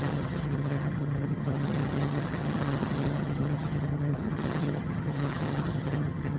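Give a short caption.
The EasyStar 2 RC plane's 1400kv brushless electric motor spinning a 7x6 propeller at a steady cruise, mixed with wind rush on the onboard camera's microphone. A faint, thin high whine runs under it.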